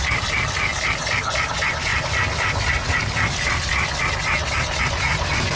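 Water spraying from a grooming tub's hose nozzle into a wet dog's coat: a steady hiss with a quick pulse, about four or five a second.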